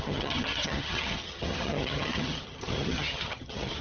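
A heavy raw denim jacket being flipped over and handled on a table: irregular fabric rustling and shuffling, with a few soft knocks.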